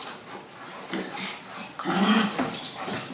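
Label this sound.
dog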